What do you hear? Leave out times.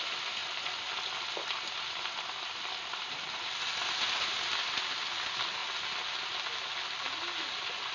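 Diced pork frying in a metal wok, sizzling lightly with frequent sharp pops of spattering fat.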